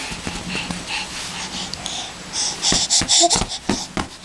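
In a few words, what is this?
hand slapping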